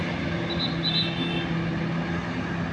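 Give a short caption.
Diesel tour-coach engines.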